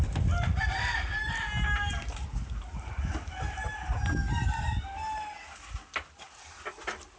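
Dutch white-crested (Polish) rooster crowing twice, one crow right after the other, over a low rumble; a few light knocks near the end.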